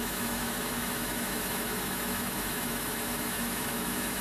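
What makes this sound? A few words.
milling machine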